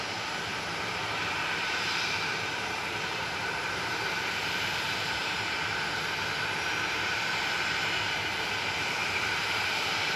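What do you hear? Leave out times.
Boeing 737-900ER's CFM56-7B turbofan engines running at low taxi power as the jet rolls in to the stand. A steady jet whine with several high tones held level, growing slowly louder as the aircraft comes closer.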